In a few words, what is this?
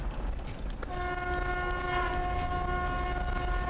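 vehicle horn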